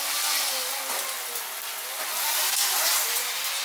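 Burning matchsticks: the faint, soft rush of flames with scattered small crackles, the sharpest one about three quarters of the way through.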